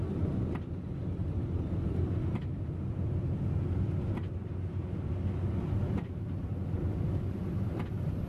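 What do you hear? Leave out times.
Steady engine drone and road noise inside a coach bus driving on a wet highway in rain.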